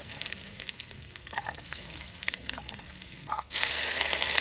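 Food sizzling in an aluminium frying pan on a portable butane camp stove, with scattered light clicks. About three and a half seconds in, the sizzling turns suddenly much louder as canned meat is tipped into the hot pan.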